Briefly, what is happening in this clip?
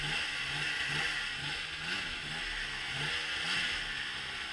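Snowmobile engine running under way, its pitch repeatedly rising and falling as the throttle is worked, over a steady hiss.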